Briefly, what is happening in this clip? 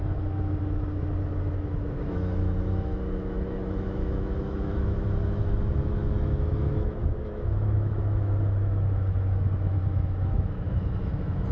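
Yamaha Tracer 900's three-cylinder engine heard from the rider's seat while riding, its pitch rising and falling as the throttle is opened and closed through the bends.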